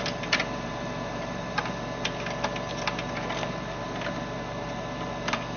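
Light plastic clicks and taps of cables being handled and an Ethernet plug pushed into a computer's port, scattered irregularly over a steady hum.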